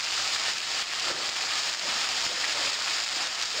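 Chopped vegetables and chicken sizzling in a pot over low heat, a steady, even hiss.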